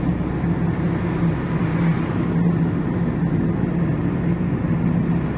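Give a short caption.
Car cabin noise while driving along a village road: a steady low engine drone with tyre and road noise.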